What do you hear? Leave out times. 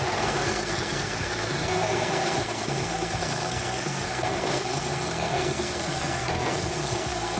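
Horizontal metal-cutting band saw running, its blade sawing steadily through a clamped metal bar.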